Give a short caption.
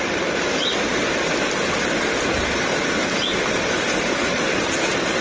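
Steady patter of light rain with a small bird chirping over it.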